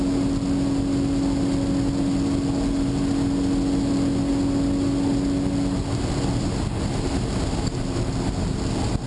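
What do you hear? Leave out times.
Inside the cabin of a 2011 VW Golf VI R.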